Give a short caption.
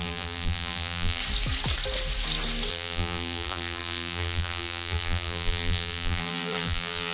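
Pieces of raw oxtail sizzling in hot vegetable oil in a frying pan as they are laid in one after another, with scattered spattering pops.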